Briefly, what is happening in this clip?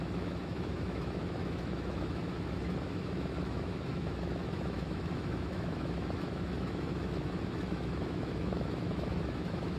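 B-17 bomber's 1820 nine-cylinder radial piston engines running at idle during ground start-up: a loud, steady propeller drone.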